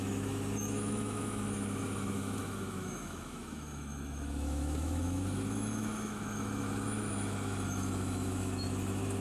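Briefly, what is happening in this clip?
Caterpillar D6R XL bulldozer's diesel engine running hard as the blade pushes earth and fallen timber. Its pitch sags and recovers several times as the engine is loaded, with a faint high whine rising and falling along with it.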